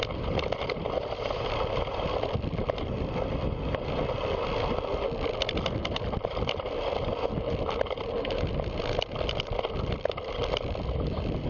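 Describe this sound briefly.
Steady rattle and rumble of a mountain bike descending a rocky trail: tyres running over stone, the frame and chain clattering, with wind noise on the microphone.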